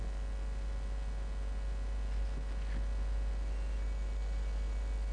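Steady, loud electrical mains hum, very low in pitch, with a faint even hiss above it.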